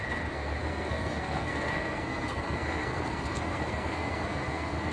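Tatra 8x8 trial truck's diesel engine running steadily under load as the truck climbs a steep dirt slope, with a thin, high steady whine over the engine noise.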